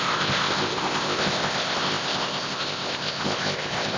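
Steady rush of water flowing in a small irrigation ditch.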